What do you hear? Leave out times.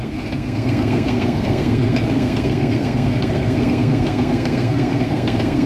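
Freight train hauled by Rail Cargo Carrier locomotive 80 063 approaching and passing, its rumble growing steadily louder.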